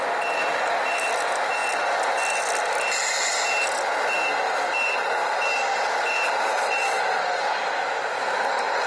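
Reversing alarm from a radio-controlled Scania tipper truck's sound unit: a short high beep repeated about one and a half times a second, stopping about seven seconds in, over a steady noisy hum.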